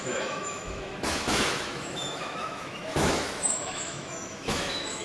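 Three short, noisy breaths about a second and a half apart from a man exerting himself through incline dumbbell press reps, over gym room noise.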